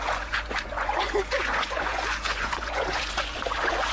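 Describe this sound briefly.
Boots wading through a shallow stream, with irregular splashing and sloshing steps over the running water.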